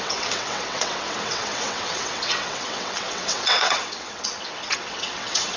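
Meat sizzling in a pan, a steady hiss, with light clicks of tongs and utensils and one louder clatter a little past halfway.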